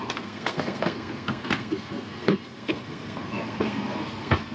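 Irregular clunks, rattles and creaks of a sailboat's galley working in a seaway, over a steady rush of water and wind. A sharp clunk right at the start as a plastic blender jar is set onto its base.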